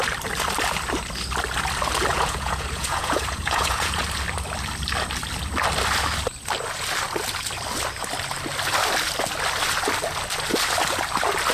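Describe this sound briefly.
Bare feet wading through shallow muddy floodwater.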